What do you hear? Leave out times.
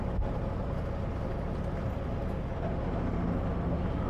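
Kenworth W900L semi truck running at a steady drone inside the cab, its diesel engine hum mixed with road noise.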